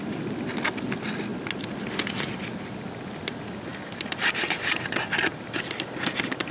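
Phone being handled: scattered small clicks, taps and rubbing against the microphone, with a quick run of louder clicks about four seconds in.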